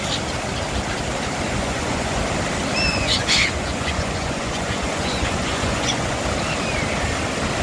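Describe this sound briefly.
A flock of black-headed gulls calling in short bursts, a few calls at a time at irregular intervals, over the steady rush of river water pouring down a low weir.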